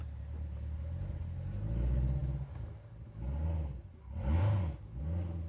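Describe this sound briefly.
Chevrolet Corvette C7 Z06's supercharged 6.2-litre V8 idling with a deep rumble, blipped about half a dozen times: each rev rises and falls quickly.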